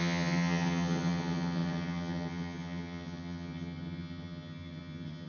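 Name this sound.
motor vehicle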